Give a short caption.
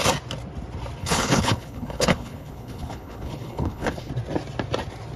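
Irregular bursts of rustling and crinkling from a coilover protective cover being handled and unfolded, with a few scrapes.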